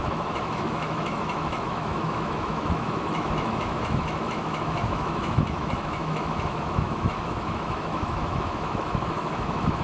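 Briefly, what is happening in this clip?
Steady background hum and hiss with a faint low drone, broken by a few faint clicks.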